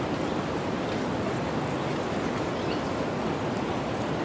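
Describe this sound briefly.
Forest ambience: a steady hiss of wind through foliage.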